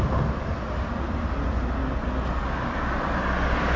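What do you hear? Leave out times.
Street traffic: a steady low rumble of engines and tyres.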